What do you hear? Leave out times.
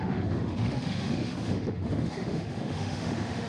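Engines of several demolition derby pickup trucks running and revving as they drive around the arena, with voices over them.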